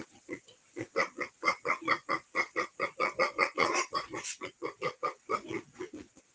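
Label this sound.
pig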